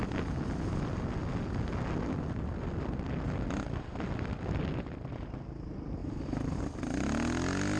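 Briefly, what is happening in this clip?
Sport quad (ATV) engine on the dunes, revving up and down.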